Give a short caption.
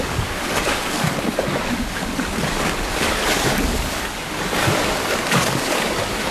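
Small Mediterranean sea waves washing and lapping on a rocky shore, heard from just above the water.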